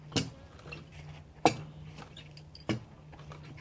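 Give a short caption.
Sharp metallic clinks and knocks from a lineman's pole-climbing gear and tools as he climbs a utility pole step by step.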